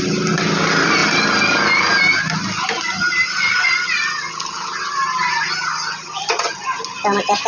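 Chopped onions sizzling in hot oil in a kadai as they fry toward reddish-brown, with a spatula stirring through them. There are a couple of sharp clicks of the spatula against the pan around six and a half seconds in.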